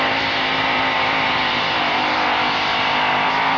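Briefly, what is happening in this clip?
Modified pulling truck's engine running flat out under heavy load as it drags a weight-transfer sled.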